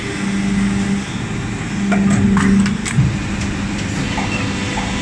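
Plastic injection moulding machine running with a steady low hum that swells twice, with scattered sharp clicks and a low knock about three seconds in.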